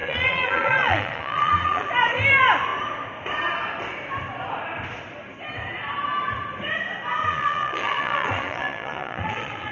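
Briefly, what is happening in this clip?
A basketball being dribbled on a gym floor, thudding repeatedly, under the voices of the crowd in a large echoing gym.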